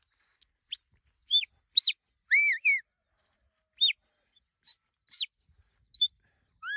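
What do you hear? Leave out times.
Small birds chirping.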